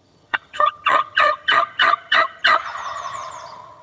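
Wild turkey calling: a series of about seven loud, clipped notes, roughly three a second, then a sound that trails off over about a second.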